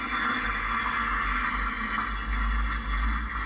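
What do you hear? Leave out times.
Front-loading washing machine drum turning during a wash, heard from inside the drum: a steady low rumble with water sloshing and hissing over it.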